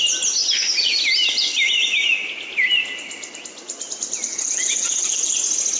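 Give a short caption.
Birds chirping and singing in many overlapping calls.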